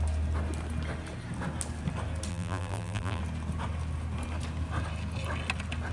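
Hoofbeats of a reining mare loping on soft arena dirt: irregular muffled thuds and clicks, over a steady low hum.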